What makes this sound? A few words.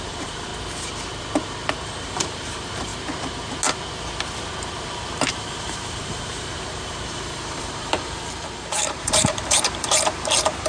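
ratchet wrench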